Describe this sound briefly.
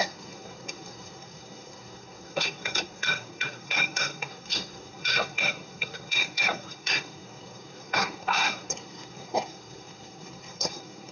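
A spoon clinking and scraping against the inside of a metal cooking pot while stirring frying onions, in three bouts of rapid, ringing clinks separated by short pauses.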